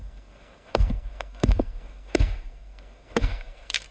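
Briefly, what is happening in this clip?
A small stick split with a hatchet.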